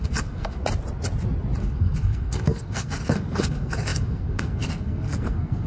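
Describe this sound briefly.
Basketballs bouncing on an outdoor court: a string of irregular sharp bounces, a handful of them much louder than the rest.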